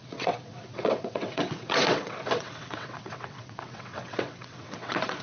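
Plastic toy packaging being handled and crinkled: irregular rustles and clicks, with the loudest crackle about one and a half seconds in.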